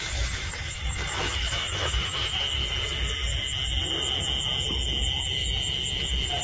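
Night insects such as crickets: a high chirp pulsing about four times a second, with a steady high trill that grows stronger about one and a half seconds in.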